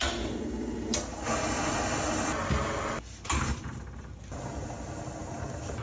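Water poured from a plastic jug into a stainless steel pot on a gas stove, broken by a few sharp knocks. Near the end comes a steady hiss of the pot boiling over the gas flame.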